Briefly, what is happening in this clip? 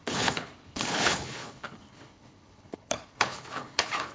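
An onion's dry skin crackling and tearing as it is peeled with a kitchen knife.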